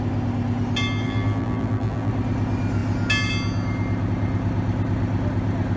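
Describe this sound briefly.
Fire engine's motor running low and steady as the truck creeps past close by.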